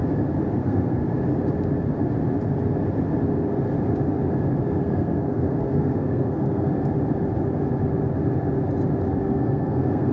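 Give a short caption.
Steady cabin noise of an Airbus A320-232 in descent, heard at a window seat beside the engine: the even rush of airflow and the drone of its IAE V2500 turbofans, with a steady low hum and a faint high whine.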